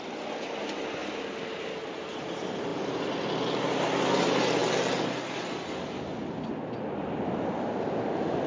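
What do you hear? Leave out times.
Tatra T3 tram running along worn, poorly kept track, its wheels clattering in quick irregular clicks over rail joints as it comes past.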